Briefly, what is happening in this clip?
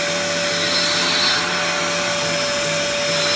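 Canister vacuum cleaner running steadily, its hose nozzle worked over a cat's fur.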